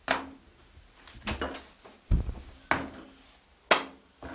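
Wooden rolling pin rolling and knocking on a bamboo cutting board as pita dough is rolled out and turned. There are about six sharp wooden knocks, the loudest a deep thump a little past the middle.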